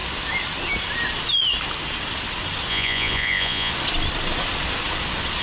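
Birds chirping faintly, a few short calls over a steady hiss, from a played-back relaxing nature-sounds recording of a forest stream.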